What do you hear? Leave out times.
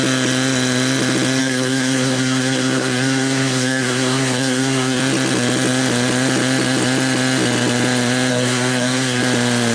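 Ported Echo CS-590 two-stroke chainsaw with a 42-inch bar running at full throttle, ripping lengthwise through a white oak log in a chainsaw mill.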